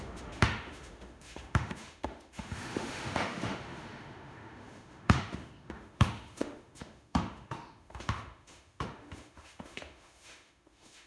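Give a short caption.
A basketball bouncing on the floor inside a corrugated-iron shed.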